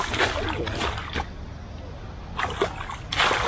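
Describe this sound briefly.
Water splashing in about five short bursts as a carp thrashes in a landing net at the surface.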